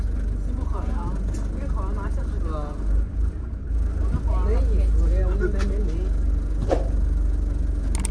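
Steady low rumble of a double-decker bus's engine and road noise heard from the top deck, with people's voices talking over it. A few sharp clicks come in the second half.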